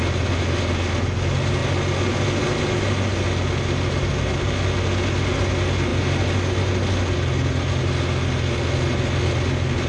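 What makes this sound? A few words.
aircraft engine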